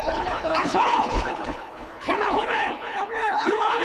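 A large crowd of men shouting and cheering together, many voices overlapping, with a short lull about halfway through before the shouting swells again.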